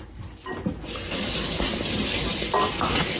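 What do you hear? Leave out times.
Wooden spoon stirring wet bread dough in a glass mixing bowl.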